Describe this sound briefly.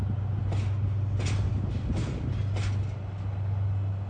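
Freight train of tank wagons, hauled by a JR Freight DF200 diesel locomotive, rolling past with a steady low drone.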